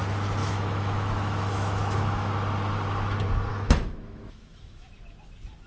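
Electric oven's fan running with a steady hum while a baking tray is slid in. The oven door shuts with a single sharp thud about three and a half seconds in, and soon after that the hum stops.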